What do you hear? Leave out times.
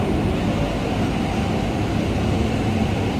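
MTR East Rail Line electric train pulling out of the station and running away down the line: a steady rumble of wheels on rail.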